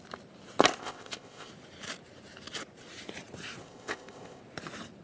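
Sheets of paper being torn into scraps and crumpled by hand, in short rustling bursts, with a sharp tap about half a second in.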